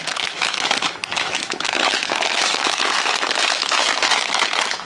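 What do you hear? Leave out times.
A plastic snack wrapper and a foil sticker packet crinkling continuously as they are handled and squeezed in the hand, a dense run of fine crackles.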